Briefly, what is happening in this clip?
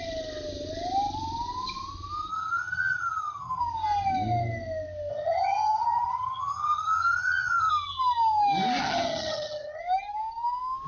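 A siren wailing.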